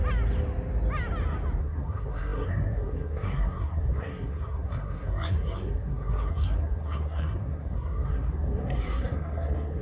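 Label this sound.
birds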